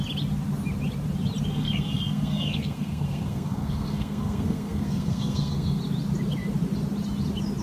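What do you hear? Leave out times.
Small birds chirping, with many short high chirps and trills throughout, over water lapping gently at a pond shore.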